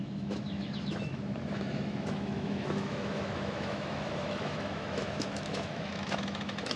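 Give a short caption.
Footsteps crunching on gravel, with scattered sharp clicks, over a steady low mechanical hum.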